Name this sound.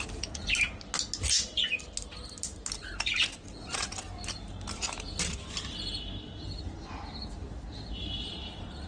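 candy packaging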